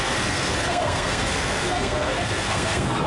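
Steady vehicle and traffic rumble with faint, indistinct voices in it.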